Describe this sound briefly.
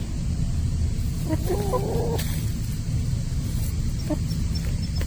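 Chickens foraging, with two drawn-out, wavering low calls.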